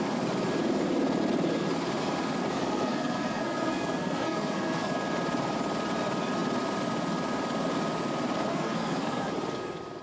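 Helicopter in flight heard from inside the cabin: a steady, dense noise of rotor and engine, with a couple of faint steady whines riding on it.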